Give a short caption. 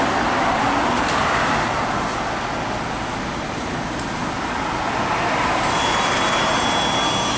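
Tram running along its track, heard from inside the car: steady rolling and running noise with the electric motor's whine wavering in pitch.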